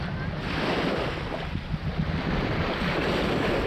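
Small waves washing onto the shore, swelling about a second in and again near the end, with wind rumbling on the microphone.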